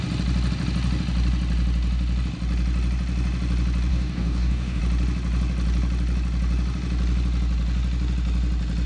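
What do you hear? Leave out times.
Ducati Scrambler 803's air-cooled L-twin idling steadily through an Akrapovic titanium slip-on exhaust.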